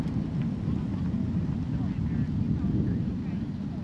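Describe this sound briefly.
Steady low rumble of wind on the microphone mixed with the noise of vehicles driving slowly past through a parking lot.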